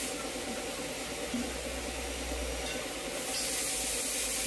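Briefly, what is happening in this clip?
A steady mechanical hum with hiss.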